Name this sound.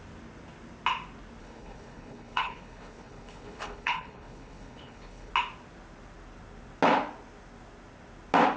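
metronome and drumstick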